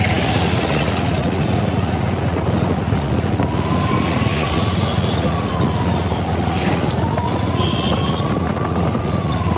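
Steady vehicle noise, with a siren starting about three and a half seconds in and wailing slowly up and down.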